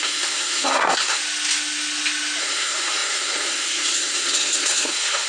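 A single knock about half a second in as an aluminium T-track is set against a wooden strip on a workbench, then faint pencil scratching and light taps as a line is marked along the track, over a steady faint hum.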